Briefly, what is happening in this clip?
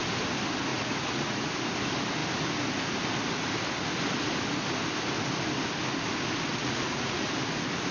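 Fast creek water rushing over falls, a loud, steady, even rush that does not change.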